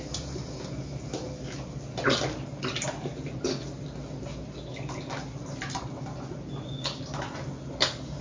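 Thick tomato sauce pouring from a carton into a frying pan: faint, scattered plops and drips, with a few sharper clicks, over a low steady hum.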